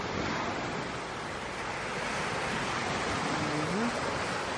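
Small waves breaking and washing up a sandy beach, a steady surf rush with wind buffeting the microphone. A brief low rising tone sounds about three and a half seconds in.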